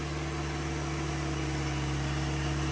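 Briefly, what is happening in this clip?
Off-road vehicle engine idling steadily, growing gradually louder.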